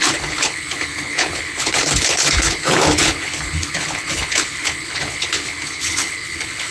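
Dried seasoning being shaken from a plastic spice shaker and packet into a bowl: a run of small clicks and rattles with plastic crinkling, busiest a little past one and a half seconds in.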